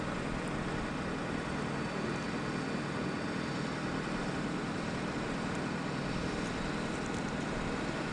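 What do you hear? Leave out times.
A Ford F450's 6.4L Power Stroke diesel idles steadily while running the bucket truck's hydraulic boom.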